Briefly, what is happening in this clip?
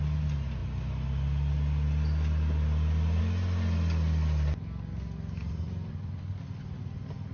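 Lifted Jeep Wrangler JK's engine working under load as it crawls over rocks, its pitch rising and falling a few times as the throttle is fed in and let off.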